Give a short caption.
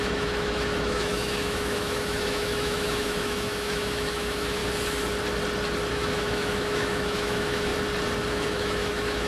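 Drum sander running with a spruce guitar top plate passing under its sanding drum.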